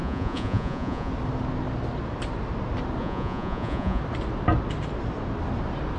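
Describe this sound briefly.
City street traffic noise: a steady wash of passing and idling cars.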